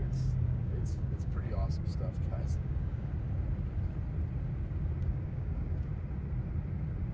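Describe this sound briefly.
Car engine and tyres on a snowy road heard from inside the cabin: a steady low road rumble.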